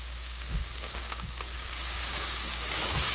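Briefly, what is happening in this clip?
Diced onion sizzling in a little olive oil in a pan over a high gas flame: a steady frying hiss with scattered sharp crackles.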